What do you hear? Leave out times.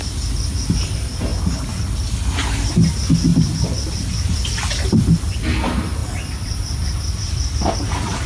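Insects chirring in a steady, rapidly pulsing high trill with short breaks. A few dull knocks from the small wooden boat come through here and there.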